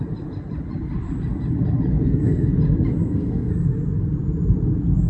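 Steady low rumbling outdoor noise that grows louder about one and a half seconds in, with a few faint high chirps.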